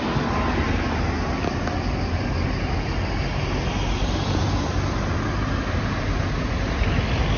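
Street traffic: a steady wash of road noise from passing cars, with a rising whine near the end.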